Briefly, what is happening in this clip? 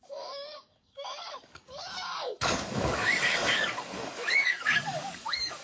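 A man jumping into a swimming pool.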